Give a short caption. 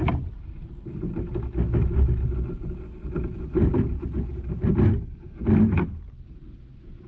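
Scattered knocks and bumps on a plastic fishing kayak, five or so.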